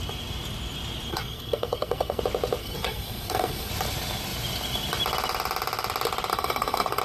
United States Minor Outlying Islands - laysan albatross dancing ...
Sand Island ... Midway Atoll ... laysan albatross dancing ... Sony ECM 959 one point stereo mic to Sony Minidisk ... background noise ...
25 December 1997, 10:30